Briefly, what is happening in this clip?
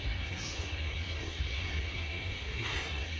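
Distant narrow-gauge steam locomotive standing and making steam: a steady high hiss over a low rumble.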